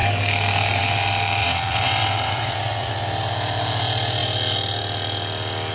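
A motor-driven cutter spinning up through a slot in a workbench, cutting into a wooden spoon blank held against it. A steady motor hum sits under a loud, even rasp of the cut, which starts a moment in and holds steady.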